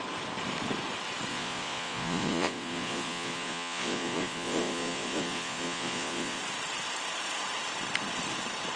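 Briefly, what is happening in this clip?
A vehicle engine idling steadily under outdoor noise, with a couple of sharp clicks.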